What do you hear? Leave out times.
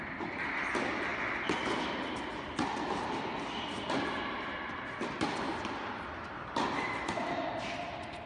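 Tennis balls struck by rackets and bouncing on an indoor hard court: irregular sharp cracks that echo through the hall, over steady background noise.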